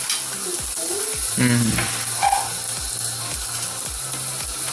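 Aloo paratha sizzling as it fries in a flat pan over a gas flame, with light clicks of metal tongs handling it.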